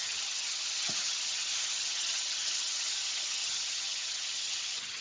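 Seasoned pork pieces sizzling in hot oil in a cast iron skillet as they brown, a steady hiss as they are stirred with a wooden spoon, with one light knock about half a second in. The sizzle drops a little quieter about four and a half seconds in.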